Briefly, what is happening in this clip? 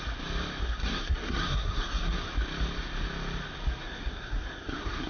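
Yamaha WR250R dirt bike's 250 cc single-cylinder four-stroke engine running under way, its revs rising and falling, with bursts of low rumble over it.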